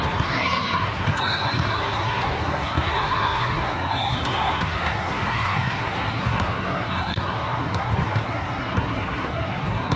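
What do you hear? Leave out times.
Din of a large hall full of volleyball courts: a steady babble of many overlapping voices, with volleyballs being hit and bouncing on the floor. A few short high squeaks cut through now and then.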